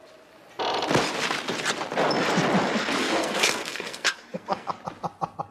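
A sudden loud crashing noise about a second in that dies away over a few seconds, followed by a man laughing in short bursts.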